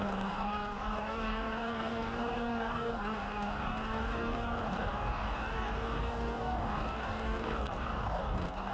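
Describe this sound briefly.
Racing kart's two-stroke engine heard onboard at speed, its pitch rising along the straights and dipping as the kart slows for the corners.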